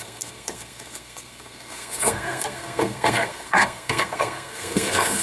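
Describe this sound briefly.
Small metal fasteners being fitted by hand: scattered light clicks and rubbing as screws and nuts go through a steel mounting plate.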